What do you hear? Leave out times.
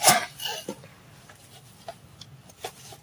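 Cardboard box and packing wrap being handled during an unboxing: rustling and crinkling with scattered clicks and scrapes.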